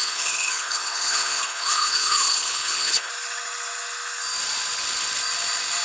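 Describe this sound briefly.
Band saw with a 1/4-inch, 6 TPI blade cutting curves through a 2x4, over a steady high whine.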